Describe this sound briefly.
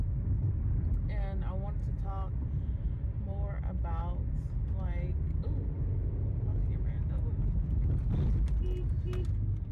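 Steady low road and engine rumble inside a moving car's cabin, with a voice talking over it at times.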